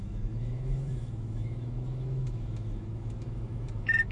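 Car engine running inside the cabin, rising in pitch as the car picks up speed. Near the end come two short high beeps about a third of a second apart from the Stinger DSI Computer radar detector, alerting to a Ka-band police speed radar.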